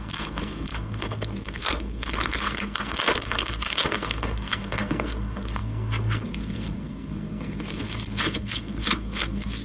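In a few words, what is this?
plastic bag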